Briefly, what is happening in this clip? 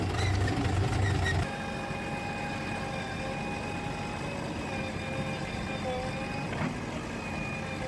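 Diesel tractor and JCB 3DX backhoe loader engines running in a steady low drone.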